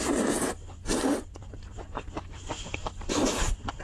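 Close-miked eating of sauce-coated food: wet chewing and clicking mouth sounds, with three louder noisy bursts of biting or slurping at the start, about a second in, and near the end.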